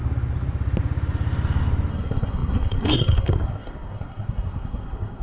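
Motorcycle engine running as it rides along, its low firing pulse steady, then easing off a little just under four seconds in. About three seconds in a short cluster of sharp clicks comes with a brief high squeal.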